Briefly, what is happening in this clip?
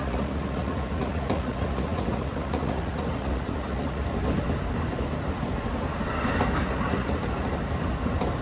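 Electric passenger train running at speed, heard from inside the driver's cab: a steady rumble of wheels on rail with occasional clicks.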